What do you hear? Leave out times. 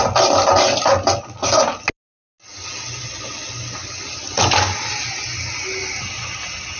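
A steel spoon scraping and knocking against an aluminium pan while thick masala, and later raw chicken pieces, are stirred in it, over a steady hiss.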